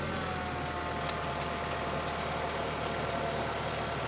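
TYM tractor's diesel engine running steadily at raised revs, driving a three-point post hole auger boring into the ground, with a whine that sags slightly in pitch as the auger works down.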